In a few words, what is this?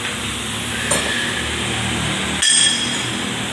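metal clink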